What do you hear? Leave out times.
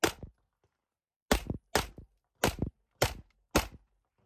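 A rapid string of about fourteen gunshots, mostly fired in quick pairs.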